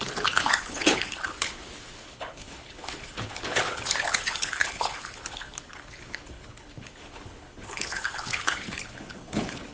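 Water sloshing and trickling in plastic bottles as they are handled, with scattered clicks and crackles. It thins out midway and picks up again about seven and a half seconds in, with one sharper click near the end.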